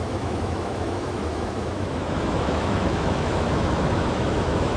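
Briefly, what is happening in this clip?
Abol Falls, a waterfall, rushing steadily.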